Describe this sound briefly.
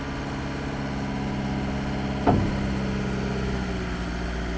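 John Deere 333G compact track loader's 96.6 hp Tier 4 diesel engine running, its note shifting up and down several times as the loader raises and works its lift arms and bucket. A few sharp clunks come through, about four across the stretch.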